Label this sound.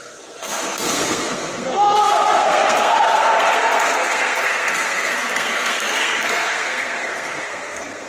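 badminton racket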